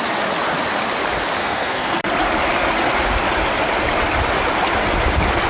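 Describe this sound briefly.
Fast-flowing river, Hebden Water, rushing over the rocks and around stepping stones: a steady rush of water.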